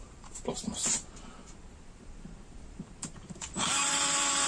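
A few light clicks of handling, then about four seconds in a small handheld electric drill starts up and runs steadily with an even whine, its thin bit boring a larger hole into the blender's plastic base.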